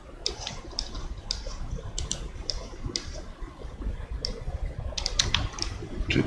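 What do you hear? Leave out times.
Computer keyboard keys and mouse buttons clicking in scattered, irregular taps.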